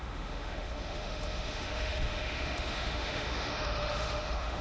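A distant engine drone that swells in the middle and eases off toward the end, with a low wind rumble on the microphone.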